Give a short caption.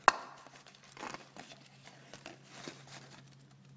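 Foil wrapper of a chocolate surprise egg crinkling and tearing as it is peeled off by hand.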